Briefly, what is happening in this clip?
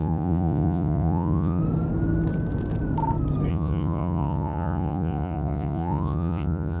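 Police car siren in wail mode, heard from inside the patrol car.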